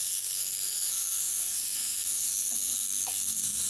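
Electric tattoo machine buzzing steadily as it works ink into skin.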